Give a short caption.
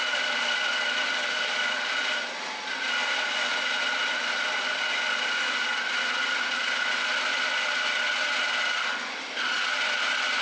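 Bandsaw running with its blade cutting through a thick wooden block: a steady whine over a rasping cut.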